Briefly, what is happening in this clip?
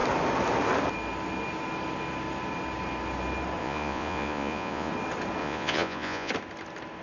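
NSB Class 73b electric multiple unit pulling out.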